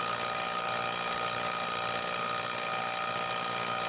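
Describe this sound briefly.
HVAC vacuum pump running steadily as it evacuates an air-conditioning system, pulling the system's vacuum slowly down through about 800 microns.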